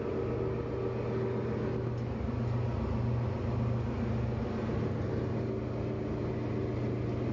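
Steady loud drone of ship engine-room machinery, a low hum with several held tones over it. A few faint light clicks sound in the middle.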